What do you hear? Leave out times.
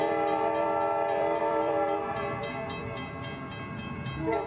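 Diesel freight locomotive's air horn sounding the grade-crossing pattern as the train approaches: long, long, short, long.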